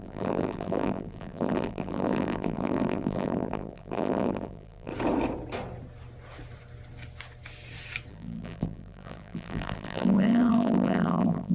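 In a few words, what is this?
paint swipe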